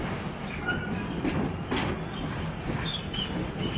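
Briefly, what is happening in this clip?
Container freight train's flat wagons rolling past close by: a steady low rumble with repeated clicks of wheels running over rail joints.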